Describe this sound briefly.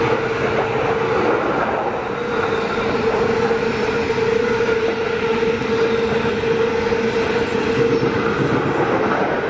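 Sydney Trains electric train running on the tracks, a continuous rumble of wheels and running gear.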